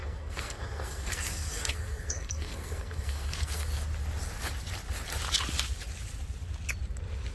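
Grass and leafy stems rustling and brushing as a person steps and crouches through a dense meadow, with a couple of sharp clicks near the end, over a steady low rumble on the microphone.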